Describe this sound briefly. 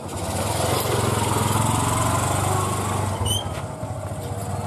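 Small motorcycle riding past close by.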